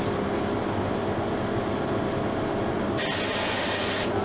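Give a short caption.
SBB Re 460 electric locomotive standing at a platform.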